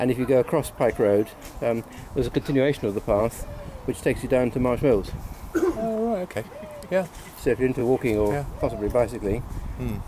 Efford Walk Two: About track by subway - About track by subway
Plymouth, UK, 24 September 2010